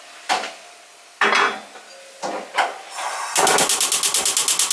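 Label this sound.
water tap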